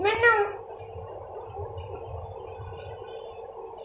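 A single spoken word, then the steady hum of an electric blower heater running.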